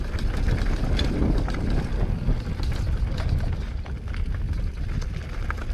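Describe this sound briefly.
Wind rushing over an action camera's microphone as a Scott Voltage 720 mountain bike descends a dirt trail, with the tyres rolling over dirt and rocks and the bike rattling in frequent short knocks.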